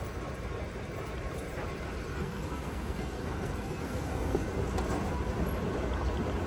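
Steady low rumble and hiss of a deep underground subway station, growing a little louder about three and a half seconds in as the escalator down to the platform is reached.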